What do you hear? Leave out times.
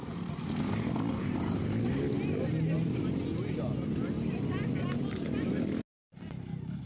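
Off-road dirt-bike engines revving and easing off as riders work their way round an enduro-cross course.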